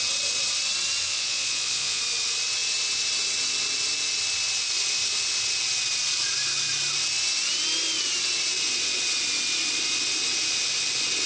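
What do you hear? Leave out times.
Cordless drill running with a steady high whine as a twist bit bores a hole through sheet metal clamped in a vise, its pitch dipping and recovering a few times under load.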